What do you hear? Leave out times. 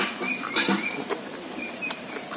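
Mouth sounds of a person eating rice and fish by hand: chewing and sharp lip-smack clicks.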